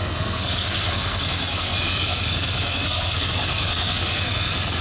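Steady background hiss with a low, even hum underneath; no distinct calls or knocks stand out.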